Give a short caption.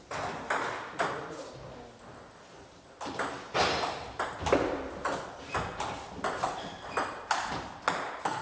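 Table tennis rallies: the celluloid ball clicking in quick succession off the rubber-faced paddles and the table top.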